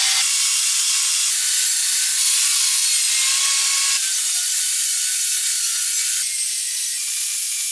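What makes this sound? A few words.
chainsaw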